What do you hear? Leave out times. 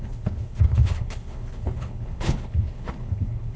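Trading card packs being taken out of a cardboard hobby box and handled on a tabletop: scattered taps, rustles and short scrapes, with a pack torn open and its cards laid down. A low steady hum runs underneath.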